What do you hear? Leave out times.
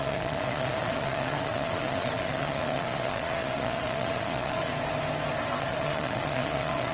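Steady mechanical hum with a thin, high whine over it.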